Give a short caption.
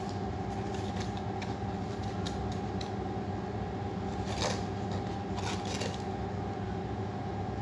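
Cardboard mug packaging being handled and opened: scattered rustles and taps.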